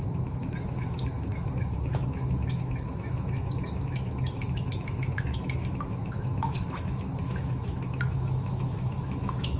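Cooking oil poured in a thin stream into a cast-iron kadai, with many small dripping plinks as it pools, over a steady low hum from the lit gas burner.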